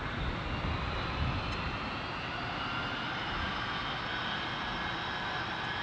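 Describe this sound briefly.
Boeing 707-138B's Pratt & Whitney JT3D turbofan engines running as the jetliner rolls out along the runway after landing.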